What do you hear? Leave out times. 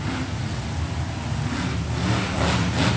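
Monster truck engine revving hard again and again, the pitch repeatedly climbing and dropping, with several very loud full-throttle surges.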